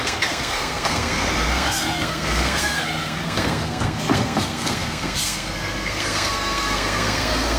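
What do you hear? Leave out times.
Mini Rapid Rail side-loader garbage truck's engine revved in neutral, its pitch rising and falling over and over.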